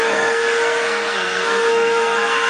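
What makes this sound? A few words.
vacuum cleaner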